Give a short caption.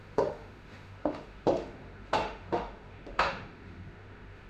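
A metal spatula scraping and tossing fried rice in a large steel wok.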